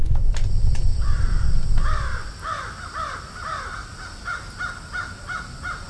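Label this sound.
bird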